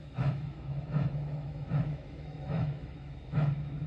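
Steam locomotive's exhaust chuffing at a slow, even beat, about one chuff every 0.8 seconds, as it works under load shoving freight cars. A steady low hum runs beneath the beats.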